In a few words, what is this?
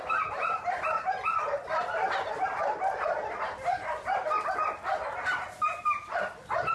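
dogs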